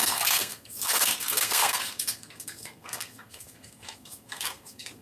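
Hands packing a soft lentil-and-vegetable mixture into a parchment-lined loaf pan, with the parchment paper rustling and crinkling. The rustling is densest in the first two seconds, then thins to a few soft scattered handling noises.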